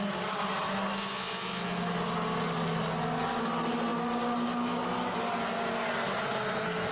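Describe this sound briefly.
Mini stock race cars' four-cylinder engines running at speed around an oval track: a steady drone of several engines together, holding an even pitch.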